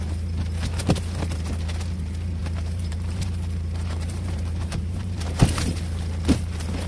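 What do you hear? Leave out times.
Steady low hum inside an ice-fishing tent.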